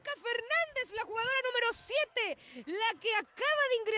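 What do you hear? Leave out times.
A female football commentator's drawn-out goal cry: a held note that trails off and falls.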